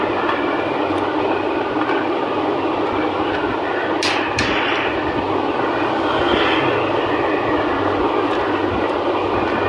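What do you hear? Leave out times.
Steady rushing background noise with scattered light clicks and knocks as the plastic halves and drum of a laser toner cartridge are handled.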